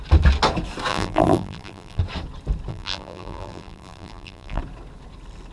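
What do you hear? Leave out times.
Knocks and clatter of fishing gear against an aluminium boat's hull and deck.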